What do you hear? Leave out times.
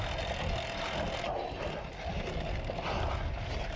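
Cyclocross bike ridden over rough ground: tyres rumbling, with the frame and drivetrain rattling and clicking, and wind on the microphone.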